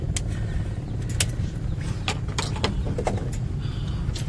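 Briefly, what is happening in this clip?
Scattered light clicks and knocks of fishing gear being handled in a wooden boat, coming irregularly over a steady low rumble.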